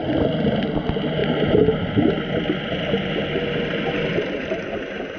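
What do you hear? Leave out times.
Underwater ambience picked up by a camera in its waterproof housing.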